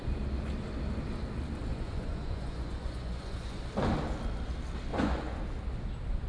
Lane, Sec., Anhe Rd., Da'an Dist. - walking in the Street
walking in the Street, Very hot weather